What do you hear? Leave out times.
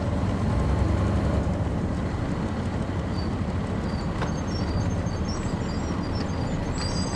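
Cummins C8.3 diesel engine of a Nova Bus RTS transit bus, heard from inside the passenger cabin, running steadily as a deep drone that swells a little now and then. Faint high squeaks or rattles come through several times.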